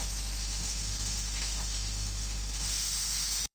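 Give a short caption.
Vegan streaky bacon rashers frying in a little oil in a griddle pan.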